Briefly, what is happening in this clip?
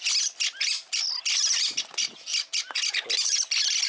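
Peach-faced lovebird chicks begging for food, a rapid and almost nonstop stream of high squawking calls, with only brief pauses, while food is held out to them in a feeding tube.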